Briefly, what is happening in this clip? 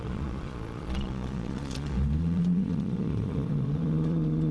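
Dodge Charger's Hemi V8 pulling through the gears while driving.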